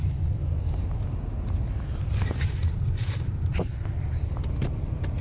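Handling noise as an SUV's rear seat cushion is lifted and folded up: a scatter of short clicks and knocks from the seat and its latch, over a steady low rumble.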